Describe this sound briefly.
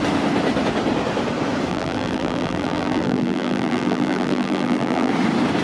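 Autorack freight cars rolling past at speed: a steady noise and rattle of steel wheels on the rails.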